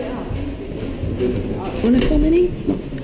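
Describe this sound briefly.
Indistinct chatter of several people's voices in a room.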